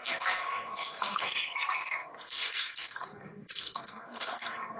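Hands squelching and splashing in shallow mud and water: a quick, irregular run of wet slaps and drips.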